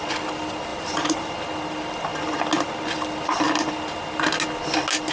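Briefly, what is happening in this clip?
Small push-button modules on circuit boards clicking and tapping as they are picked from a pile and dropped into cut-outs in an MDF panel. The light clicks are scattered.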